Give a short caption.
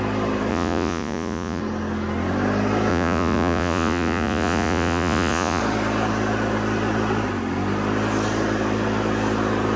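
Petrol lawn mower engine running steadily at working speed. Its pitch dips briefly a few times as it takes load.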